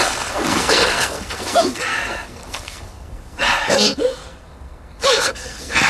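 A person gasping and whimpering in short, irregular breaths, each a brief rising-and-falling voiced catch with breath noise, loudest around the middle and near the end.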